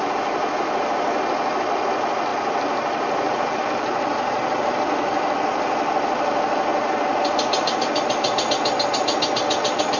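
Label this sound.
milling machine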